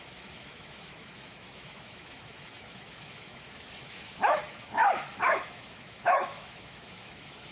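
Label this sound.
dog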